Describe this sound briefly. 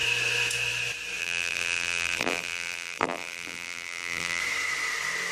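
Radial arm saw running with a steady motor whine while its blade cuts pallet wood into triangle pieces.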